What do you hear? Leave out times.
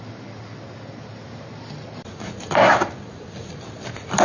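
Kitchen knife cutting the peel off an orange and slicing it into rounds on a wooden cutting board.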